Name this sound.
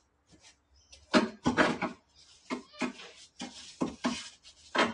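paintbrush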